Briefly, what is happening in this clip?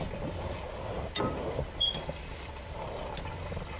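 A few sharp knocks and taps from raw trout fillets and kitchenware being handled at a stainless-steel sink.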